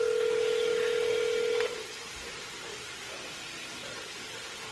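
One ring of a telephone ringback tone, a steady tone lasting about two seconds as an outgoing phone call rings. After it there is a steady low hiss.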